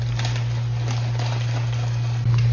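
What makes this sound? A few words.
potato sticks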